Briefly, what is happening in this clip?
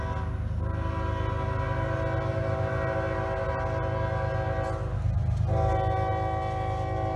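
CSX freight train's diesel locomotives approaching.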